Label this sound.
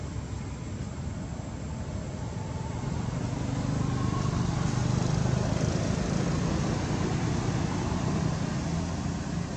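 background noise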